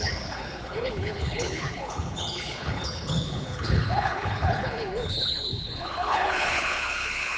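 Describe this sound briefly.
A basketball bouncing on a hardwood gym floor during play, with players' and spectators' voices calling out in the echoing gym.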